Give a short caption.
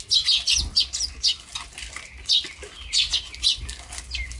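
A flock of Eurasian tree sparrows chirping busily at a seed feeder, in dense bursts of rapid chirps with brief lulls. Wings flutter now and then as birds land and take off.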